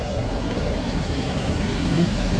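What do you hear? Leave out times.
Diesel multiple-unit train running through the station.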